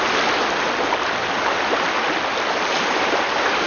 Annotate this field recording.
Seasounds from beach. Rode NT4. (Slight clipping and wind noise)